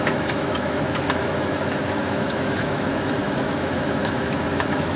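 Steady road and engine noise inside a car's cabin while driving slowly, with scattered light ticks and clinks.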